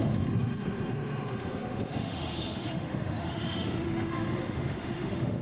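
Vehicle running on a town road with steady rumbling road noise, and a high, thin squeal lasting about two and a half seconds near the start.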